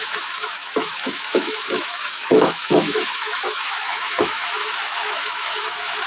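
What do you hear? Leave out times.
Tomato masala sizzling as it fries in oil in a non-stick frying pan, its water cooked off, while a wooden spatula stirs it with frequent short scrapes and knocks against the pan.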